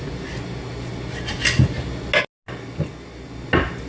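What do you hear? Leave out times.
Kitchen knife scraping and cutting a whole tilapia on a wooden chopping board.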